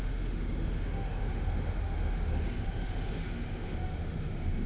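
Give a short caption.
Berlin S-Bahn electric train heard from inside the carriage while running along the line.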